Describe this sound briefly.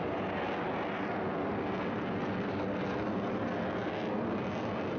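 Loud jet engine noise from an F-35 fighter jet in flight.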